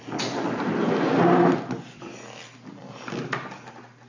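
Plastic wrestling action figures handled and moved on a wooden table by a toy ring: a scraping, rustling rush that peaks about one and a half seconds in, then a few small clicks and knocks.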